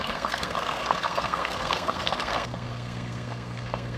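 Battered fish frying in hot oil: a steady sizzle full of small crackles. About two-thirds of the way through it cuts off, and a low steady hum remains.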